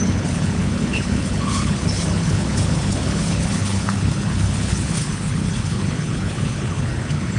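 A steady low rumble of outdoor background noise, with a few faint, brief high chirps.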